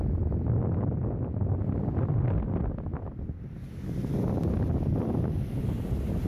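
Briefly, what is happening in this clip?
Strong wind buffeting the microphone, mixed with ocean surf breaking and washing onto a sandy beach.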